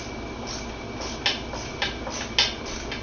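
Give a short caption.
Hand ratchet and socket clicking in quick runs as a bolt is run in on a steel side-step bracket, with a few louder metal clinks.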